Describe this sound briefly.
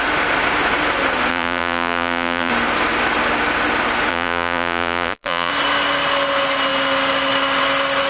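Fire engines running steadily, a loud even engine noise with a droning hum that shifts in pitch a few times.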